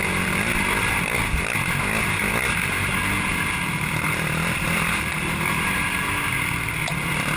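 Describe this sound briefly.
Race ATV's engine heard on board, revving up and backing off through a wooded dirt trail, with a few sharp knocks from the ride.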